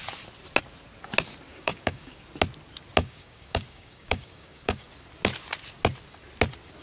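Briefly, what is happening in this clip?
Rustling and scraping in grass and dry leaf litter.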